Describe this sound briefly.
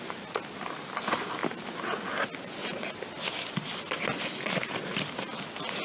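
Small cardboard knife box being handled and opened, its flaps and tray rustling, with scattered sharp clicks and taps as the folding knife is slid out.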